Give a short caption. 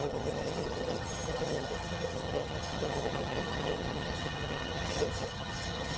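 A train running on rails, heard as a steady, even rolling noise without breaks.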